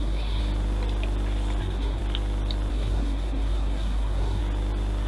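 Steady low hum with a few faint, light ticks of small plastic model track parts being fitted into place.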